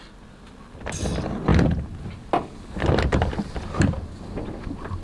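Irregular clunks and clicks of a light aircraft's sliding cockpit canopy and its latches being handled, a Zlin Z-142: about six or seven separate knocks starting about a second in.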